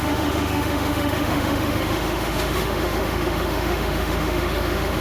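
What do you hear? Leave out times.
Boat engine idling steadily, a low even drone with no change in speed.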